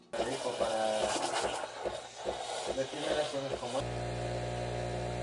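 Espresso machine's steam wand hissing and squealing as milk is steamed in a metal pitcher. About three and a half seconds in, this gives way to a steady machine hum that cuts off shortly before the end.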